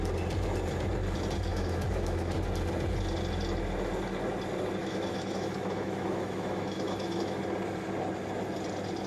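Metal lathe taking a light finishing cut on a bar of D6 tool steel, with coolant flowing onto the cut: a steady machining noise with fine rapid ticking. A low hum drops away about halfway through.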